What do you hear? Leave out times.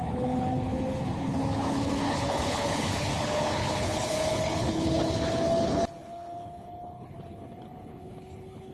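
Electric multiple-unit suburban train accelerating: a whine of several tones from the traction motors rises slowly in pitch over loud running noise.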